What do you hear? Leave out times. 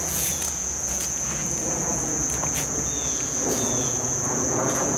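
Steady high-pitched insect drone.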